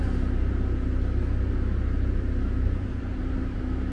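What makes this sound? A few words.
traffic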